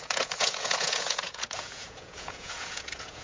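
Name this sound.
crinkling material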